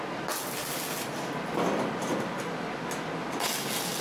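Stick (arc) welding crackle in two short bursts, one about half a second in and one near the end, as square steel tube pieces are tack-welded to a steel plate. A single metal knock falls between them.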